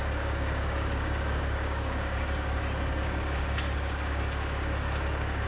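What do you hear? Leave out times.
The CAT C15 diesel of a 2006 Peterbilt 379 runs steadily at a low idle while the truck reverses slowly.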